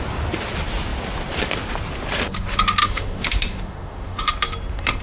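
Hand ratchet clicking in several short runs of quick clicks from about two seconds in, as the line pulling on the tree is tightened.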